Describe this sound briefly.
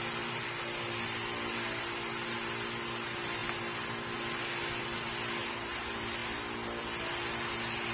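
Motorised sprayer pump running with a steady whine, and the hiss of the nozzle spraying a fine mist of liquid nutrient over the seedlings.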